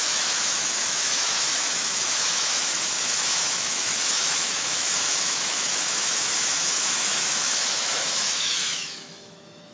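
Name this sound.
soda blaster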